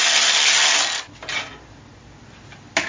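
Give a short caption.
Ryobi cordless power tool whirring in bursts as it spins bolts on the truck's underbody skid plate.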